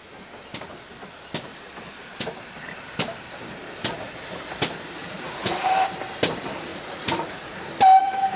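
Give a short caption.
GWR 5101-class large prairie tank engine No. 4160 working slowly.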